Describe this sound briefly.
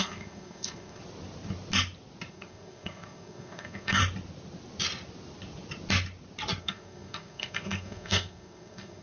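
K'NEX plastic rods snapping into their connectors by hand.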